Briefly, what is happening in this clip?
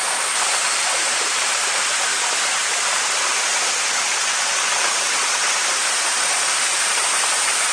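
Waterfall splashing onto rocks, a steady rush of water.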